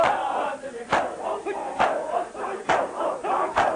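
A crowd of men beating their chests in unison in matam: four sharp slaps fall at an even beat, about one every 0.9 seconds. Loud shouting and chanting voices fill the gaps between the strikes.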